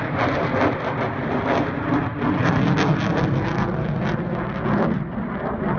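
Jet noise from an F-22 Raptor's two Pratt & Whitney F119 turbofans passing overhead: a loud, deep rumble with crackling through it. The crackle thins out near the end as the jet moves away.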